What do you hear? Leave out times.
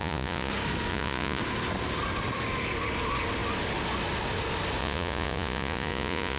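Go-kart engine running at speed, heard from onboard the kart, under a steady rush of noise. Its note rises and falls several times as the kart brakes and accelerates through the corners.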